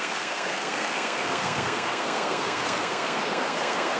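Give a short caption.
Muddy stream water rushing steadily down the channel as the pond behind a dynamited beaver dam drains out.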